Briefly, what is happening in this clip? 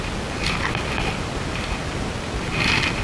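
Handling noise from a spinning rod and reel.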